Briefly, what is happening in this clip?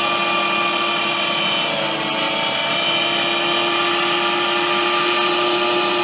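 Bosch ProPower electric meat grinder motor running steadily with a whining hum while it forces a soft object through the grinding plate.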